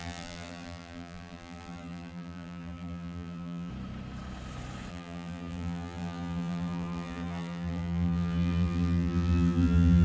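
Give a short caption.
Motor traffic passing on a road.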